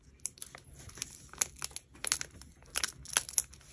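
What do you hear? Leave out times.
Foil Pokémon booster-pack wrapper crinkling and crackling as it is cut open with scissors and handled, in many short crackles with a few brief pauses.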